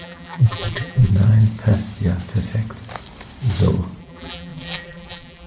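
Low wordless muttering from a man, over light clicks and rustles of a cardboard box and a fabric pen case being handled.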